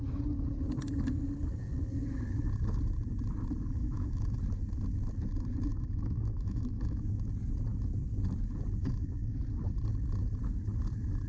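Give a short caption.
Steady low rumble of wind and tyre noise on the microphone of a camera carried on a cyclocross bike while it is ridden over the course, with a few sharp knocks from bumps.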